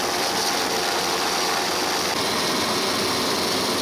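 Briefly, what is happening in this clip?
Steady engine drone with a broad hiss, like a motor running at constant speed; its tone shifts slightly a few times.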